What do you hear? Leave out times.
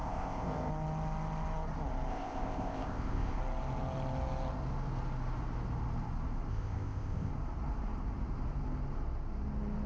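Porsche 997's flat-six engine running hard at a steady high pitch, heard from inside the car, over heavy wind and tyre noise at over 100 mph.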